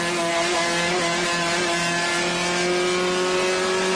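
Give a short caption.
Fiat 128 race car's 1100 cc four-cylinder engine, heard from inside the cockpit, running hard at high revs.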